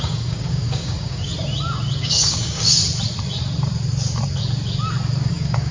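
Birds chirping in short repeated calls, with two louder, sharper high calls about two and a half seconds in, over a steady low hum.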